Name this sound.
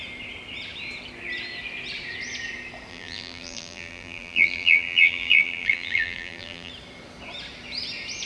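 bird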